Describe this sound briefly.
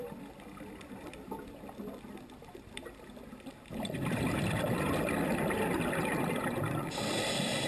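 Scuba diver breathing underwater through a regulator.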